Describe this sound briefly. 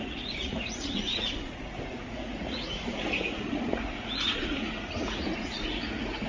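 Small birds chirping and twittering repeatedly in short, irregular calls.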